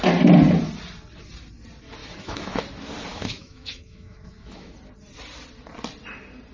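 Woven plastic floor mat rustling and flapping as it is shaken out and laid down on a concrete floor, with a few scrapes and slaps. The loudest rustle comes about half a second in.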